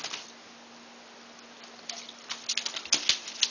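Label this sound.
pets playing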